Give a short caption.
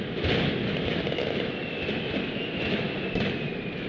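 Mascletà firecrackers going off in a dense, continuous crackle of gunpowder detonations, with about five sharper, louder bangs standing out. A faint high whistle glides slowly down in pitch behind them.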